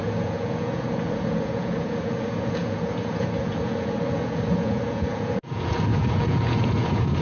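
Steady mechanical hum with a few faint held tones in the first half. After a sudden cut a little past halfway, a pot of chicken vermicelli soup bubbling at a rolling boil, louder and irregular.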